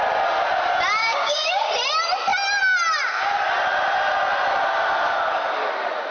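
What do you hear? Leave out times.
Audience cheering and shouting steadily.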